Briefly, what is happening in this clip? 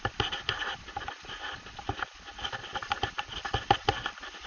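Wind buffeting the microphone of a camera on a tandem paraglider in flight: a steady, loud, scratchy rushing noise with rapid crackles.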